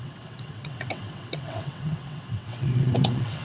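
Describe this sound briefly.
Irregular clicks of a computer mouse and keyboard keys at a desk, over a steady low hum.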